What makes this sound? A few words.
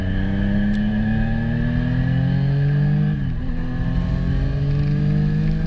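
motorcycle engine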